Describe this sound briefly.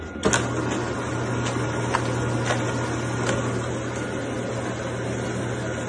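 Motor-driven rake of a self-cleaning litter box running through clumping litter.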